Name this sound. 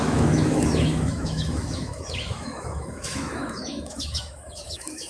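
pigeon flock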